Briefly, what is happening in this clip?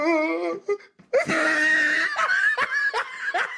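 Someone laughing hard.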